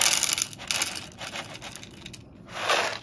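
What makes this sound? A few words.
cat eating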